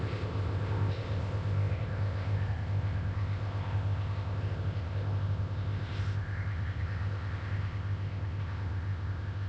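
Diesel-electric freight locomotive, a CSX EMD GP39-2 with a turbocharged V12 diesel, working under throttle as it pulls a freight train. It gives a loud, steady low drone.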